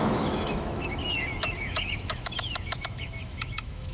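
Crickets chirping in a steady pulsing rhythm, with birds twittering over them. A run of sharp clicks sounds in the middle.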